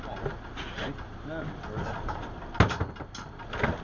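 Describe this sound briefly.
A truck engine running steadily as the traffic management vehicle creeps along.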